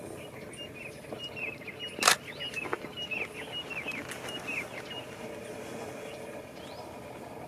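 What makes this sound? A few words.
birds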